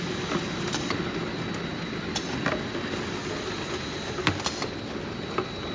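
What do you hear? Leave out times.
Automatic bottle labeling machine running on gallon jugs.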